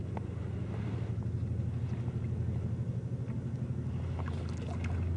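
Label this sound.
fish splashing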